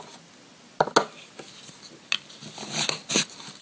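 Nail stamping tools worked on a metal stamping plate: two sharp clicks about a second in, then short high scraping sounds as polish is scraped across the plate, and a last click near the end.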